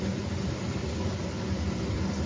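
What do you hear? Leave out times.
Meat frying in a pan over a gas burner, a steady sizzle, over a steady low hum.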